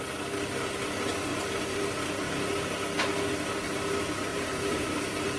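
Electric stand mixer running steadily as it beats pancake batter, a continuous motor hum, with one light click about two and a half seconds in.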